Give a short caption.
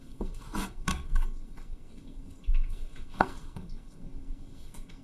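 Chef's knife slicing a tomato on a wooden cutting board.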